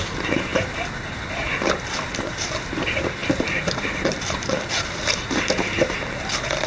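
English Springer Spaniel biting, chewing and licking at a slice of watermelon: irregular short crunches and mouth clicks at uneven intervals.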